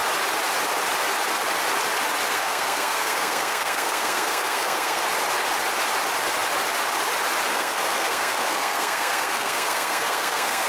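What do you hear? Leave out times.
Waterfall: a steady, unbroken rush of falling water, with little deep rumble.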